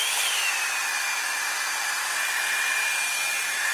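Revlon One Step dryer brush switched on at its low setting: the motor spins up with a whine that rises, then dips and settles about a second in, and the fan runs on steadily with a rush of air.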